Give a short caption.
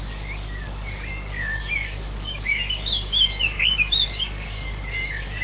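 Several songbirds singing at once in a lively mix of short chirps and whistled phrases.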